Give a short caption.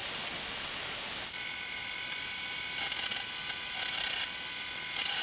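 Small metal lamp parts rubbed by hand on sandpaper, a quiet intermittent scraping.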